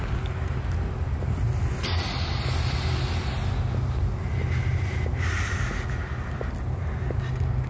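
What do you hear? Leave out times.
Outdoor ambience: a steady low rumble of road traffic.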